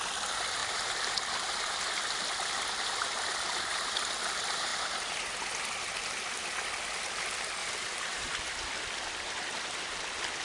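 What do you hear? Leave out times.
Sewage overflowing from a surcharged sewer manhole, forced out under the lid and running across mud into a creek: a steady rush of water.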